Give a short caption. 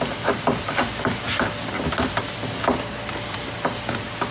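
Hand screwdriver tightening a screw into a car's vinyl door card.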